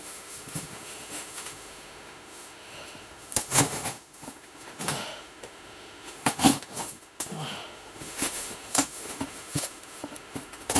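Scattered knocks, clicks and rustles of objects being picked up and moved about on a desk, over a faint steady electrical whine.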